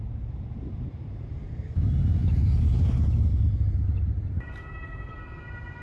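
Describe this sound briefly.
City street traffic: a heavy vehicle passes with a loud low rumble.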